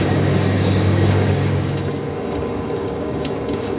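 Steady machinery hum of the International Space Station's cabin ventilation fans and equipment. A strong low hum gives way to a lighter, higher-pitched hum a little over halfway through, with a few faint clicks.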